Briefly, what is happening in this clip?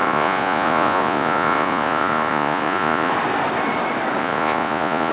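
Steady vehicle traffic noise.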